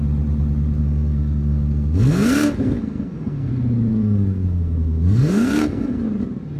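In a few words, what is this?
car exhaust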